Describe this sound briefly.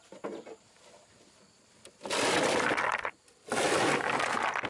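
Hand work with stone and tools: scattered sharp knocks and clatters.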